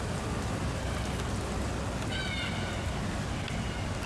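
Wind rumbling on the microphone, with two short, slightly falling animal calls, one about halfway through and one at the very end, and a single sharp click just before the second.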